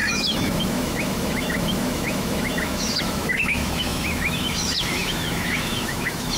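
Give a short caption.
A dawn chorus of several birds chirping and calling.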